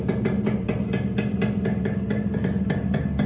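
Yamaha RX100's two-stroke single-cylinder engine idling steadily through a silencer modified with a welded-in length of pipe, its exhaust note pulsing about six times a second. The owner likens this modified exhaust sound to a chamber silencer.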